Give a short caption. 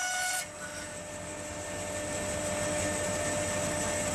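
Bandsaw running and cutting a thin round of wood.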